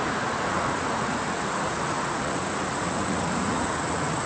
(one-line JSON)
{"title": "Unnamed Road, Тульская обл., Россия - In the grass", "date": "2020-09-13 14:55:00", "description": "You can hear insects and plants making sounds in the grass, trees rustling their leaves, and the wind blowing. At the very end, you can hear the hum of an airplane.", "latitude": "54.82", "longitude": "37.28", "altitude": "127", "timezone": "Europe/Moscow"}